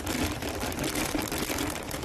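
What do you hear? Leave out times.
Wheels rolling over a gravel road.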